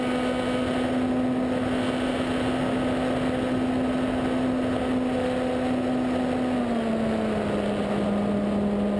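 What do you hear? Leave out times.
E-flite Apprentice RC plane's electric motor and propeller running steadily in flight: a constant pitched hum with air rushing past.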